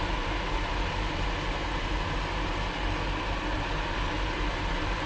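Steady noise of a pot of butternut squash stew simmering on a lit gas burner, with no breaks or distinct knocks.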